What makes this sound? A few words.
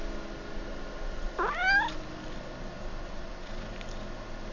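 cat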